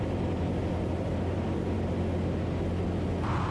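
Zenith CH-750 Cruzer's piston engine and propeller droning steadily in cruise flight, heard from inside the cabin.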